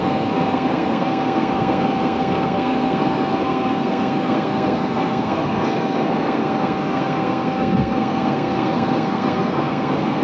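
Richpeace automatic template sewing machine running, stitching collar pieces as its head travels around the template: a dense, steady mechanical clatter with a steady high whine.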